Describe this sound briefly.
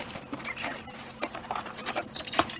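Fast, continuous clattering and rustling of cardboard boxes and frozen packages being handled in and around a chest freezer, sped up, over a steady hum.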